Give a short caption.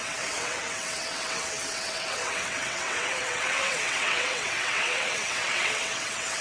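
Stick vacuum cleaner running on a rug as its floor head is pushed back and forth.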